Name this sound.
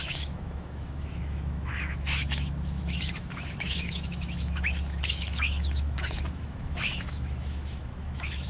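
starling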